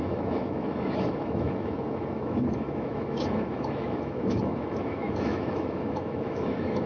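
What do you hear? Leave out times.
Steady road and wind noise inside a moving car driving with a window open.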